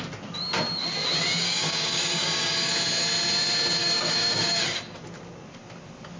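Power driver with a T20 tamper-proof Torx bit backing out a screw from the microwave's rear cabinet. The motor whine rises as it spins up, holds steady for about four seconds, then stops.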